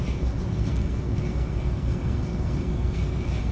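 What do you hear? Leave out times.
Pencil scratching across a paper photo print in short, irregular strokes, tracing the picture so that the pressure transfers the design into the soft clay beneath. Faint, over a steady low hum.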